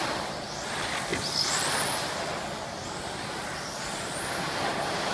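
1/12-scale electric RC pan car with a modified-class motor, its high motor whine gliding up and down in pitch as the car accelerates and slows, over a steady hiss.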